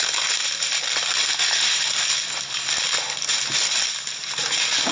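Small plastic zip-top bags of resin diamond painting drills crinkling as they are handled and shuffled, with a continual crackle and small ticks.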